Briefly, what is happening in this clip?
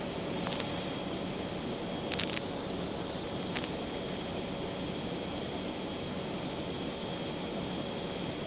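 Cabin noise inside a 2018 Gillig Low Floor transit bus on the move: a steady rumble of engine and road noise with a few scattered clicks.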